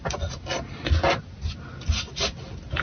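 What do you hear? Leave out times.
Craft knife blade scraping through thin card on a cutting mat in a series of short, faint strokes, with small taps and rustles as the card is handled.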